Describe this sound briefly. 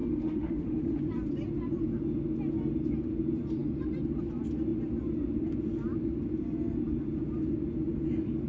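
Cabin noise inside a taxiing Boeing 737-800: a steady low drone from the engines at taxi power and the air conditioning, with passengers talking faintly in the background.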